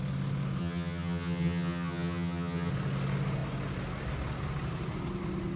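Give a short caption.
Diesel engine of a Hino tow truck idling steadily at close range.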